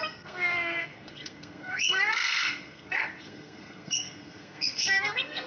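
Alexandrine and ring-necked parakeets giving a run of short squawks and calls, with a loud harsh screech about two seconds in and a quick string of calls near the end.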